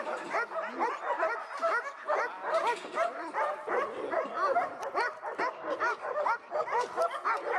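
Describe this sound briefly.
Seven-month-old German shepherd pup barking and whining almost without pause, a rapid run of short, high, pitch-bending calls, as it strains on the leash toward a bite sleeve in drive.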